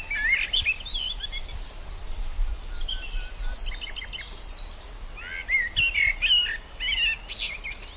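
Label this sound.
songbird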